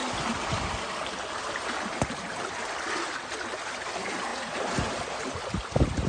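Water rushing and splashing in the wake of a MacGregor 26X sailboat under sail, with no engine running. Gusts of wind buffet the microphone near the end.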